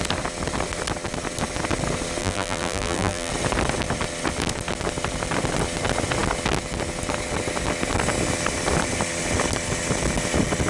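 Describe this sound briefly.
A small open vehicle driving along, its engine holding a steady drone under heavy wind buffeting on the microphone, with frequent small knocks and rattles.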